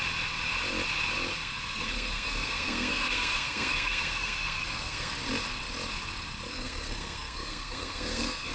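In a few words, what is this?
dirt bike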